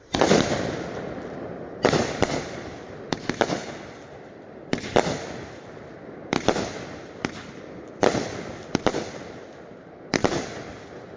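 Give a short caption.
Fireworks finale.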